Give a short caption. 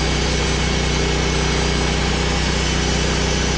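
Homebuilt bandsaw mill's gas engine running steadily as the band blade cuts along a log.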